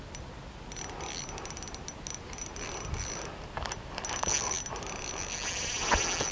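Small spinning reel ticking and whirring while a hooked trout is played on light line, a fast, fine clicking with a thin high whine that grows stronger about half a second in.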